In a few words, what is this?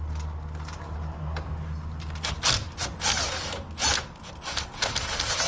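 ratchet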